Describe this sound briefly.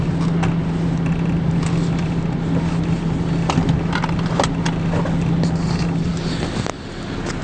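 Tipper lorry's diesel engine idling steadily with the PTO engaged.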